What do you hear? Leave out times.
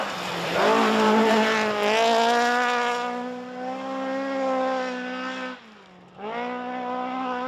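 Rally cars driven hard on a loose gravel stage, one after another, including a Ford Fiesta and a Mk2 Ford Escort. Their engines rev up and drop back through gear changes over the hiss of tyres on gravel, and the sound cuts abruptly from one car to the next several times.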